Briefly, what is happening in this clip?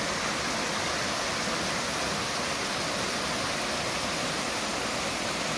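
Small waterfall spilling over rock ledges and cascading down a rocky stream: a steady, even rush of water.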